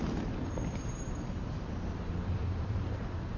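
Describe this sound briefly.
Steady city street traffic: a continuous rumble of engines and tyres with buses and trucks passing.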